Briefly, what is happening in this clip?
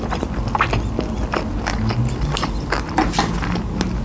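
Close-miked chewing of a mouthful of food: irregular, quick mouth clicks with no steady rhythm.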